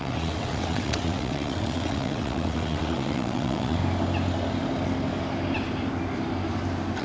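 Steady low rumble of distant road traffic, with a short bird call near the end.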